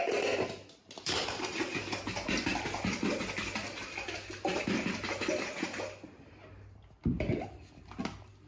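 Hard-boiled egg shaken in a closed glass jar with a little water, rattling and knocking against the glass for about five seconds so that the shell cracks loose for peeling. A few separate knocks follow near the end.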